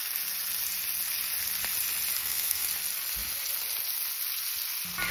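Two pomfret shallow-frying in melted butter with curry leaves in a non-stick pan over a low flame, making a soft, steady sizzle.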